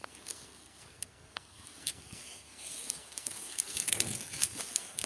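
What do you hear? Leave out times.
Footsteps through dry fallen leaves.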